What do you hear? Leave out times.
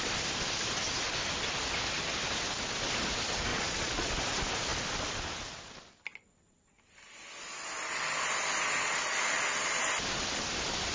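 Angle grinder with a thin disc cutting through the steel of an old circular saw blade: a loud, steady grinding noise.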